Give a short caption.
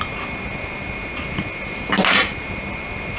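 Small hand tools or parts being handled and set down on a hard workbench.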